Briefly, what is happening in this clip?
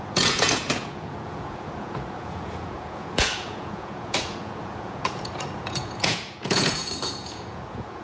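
Steel hammered against a steel floor chain: about a dozen irregular, sharp metal clanks with a short ring, some in quick pairs.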